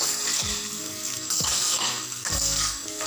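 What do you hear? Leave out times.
Steel spatula stirring and tossing pieces of suji dhokla in a stainless-steel kadai over a gas flame, with a steady sizzle from the hot tempering oil.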